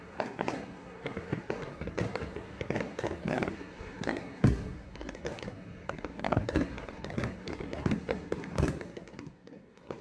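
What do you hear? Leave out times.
Fireworks and firecrackers going off all around: many sharp bangs and pops overlapping with no pause.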